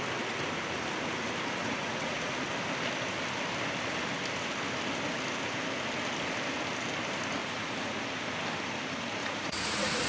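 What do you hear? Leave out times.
Torrential monsoon rain pouring down in a steady, dense hiss.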